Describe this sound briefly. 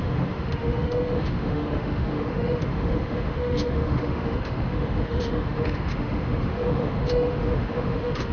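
Light metallic clicks of a wrench on the thickness planer's cutterhead bolts as the knives are changed, scattered irregularly, over a steady workshop drone with a constant hum.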